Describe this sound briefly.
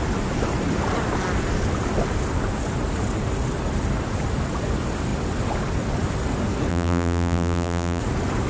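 A steady, high-pitched insect chorus.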